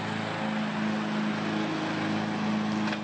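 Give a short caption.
A small engine running steadily.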